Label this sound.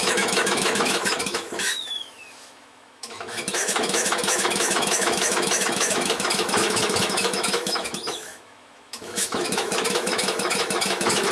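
engine starter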